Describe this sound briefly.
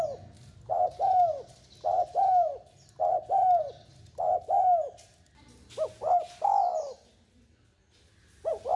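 Spotted dove (terkukur) cooing.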